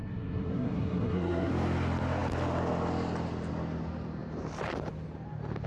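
An engine passing by, its steady hum swelling to a peak about one and a half to two and a half seconds in and then fading away. A few sharp knocks sound near the end.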